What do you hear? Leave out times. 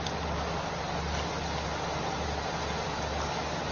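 A steady low engine hum that throbs slightly, under a constant background hiss.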